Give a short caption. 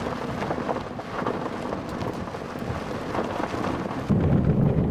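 A pickup truck on a dirt road: a rough, even rushing of wind and tyres.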